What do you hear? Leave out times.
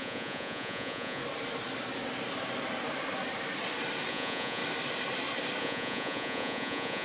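EVA spiral hose extrusion line running: a steady, loud mechanical whir and hiss from its motors.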